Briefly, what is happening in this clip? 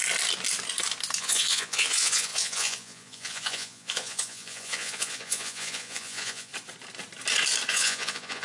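Parts of a commercial coffee brewer being handled as it is readied for brewing.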